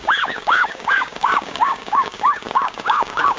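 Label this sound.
animal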